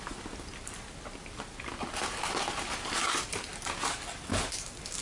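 Lindt chocolate wrapper crinkling as it is handled and opened, starting about two seconds in, irregular and faint, with a sharp click near the end.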